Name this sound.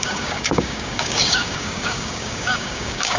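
goose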